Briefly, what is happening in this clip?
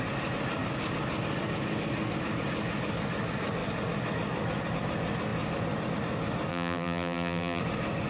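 Broad-gauge diesel locomotive idling steadily beside the coach being coupled.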